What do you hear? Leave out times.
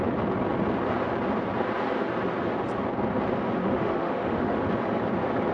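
Steady, loud rush of wind across the microphone of a camera mounted on a hang glider in flight.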